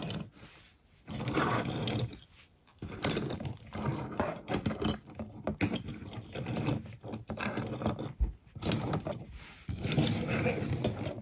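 Rapid rattling and clicking of diecast toy cars being handled, in four bursts with short pauses between.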